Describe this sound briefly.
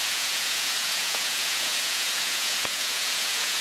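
Waterfall spilling from a high cliff and splashing onto the rock below: a steady, even hiss of falling water.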